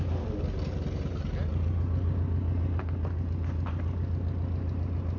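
A JCB digger's engine running steadily at idle. A few sharp clicks and knocks come a little past halfway through.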